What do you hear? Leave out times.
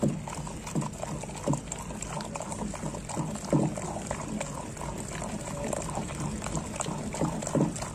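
Wooden masher pounding and churning hot cooked mustard greens in a clay pot: irregular wet squelches and dull thuds as the saag is mashed smooth by hand.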